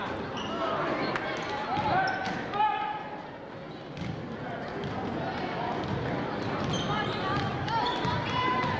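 A basketball being dribbled on a hardwood gym floor during live play, with voices of players and spectators shouting over it.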